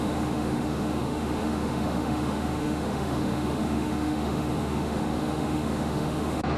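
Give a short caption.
Reims Cessna 152's four-cylinder Lycoming engine and propeller droning steadily in cruise, heard from inside the cabin.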